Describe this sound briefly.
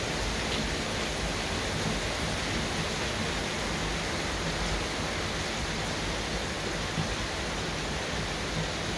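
Heavy rain pouring down, a steady even hiss with no let-up.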